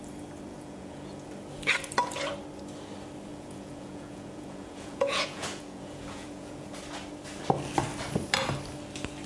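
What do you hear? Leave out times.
A serving spoon scraping and clinking against a pot and a ceramic bowl as bolognese sauce is spooned onto spaghetti.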